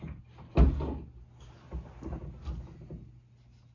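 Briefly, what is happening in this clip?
Knocks, bumps and clicks of someone handling things under a wooden layout benchwork.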